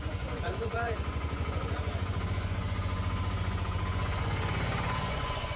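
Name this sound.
auto-rickshaw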